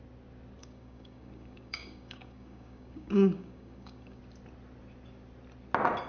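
A person chewing a mouthful of chili and cornbread, with a few light fork clicks and a short hummed "mm" about halfway through. Near the end comes a brief, louder burst of noise.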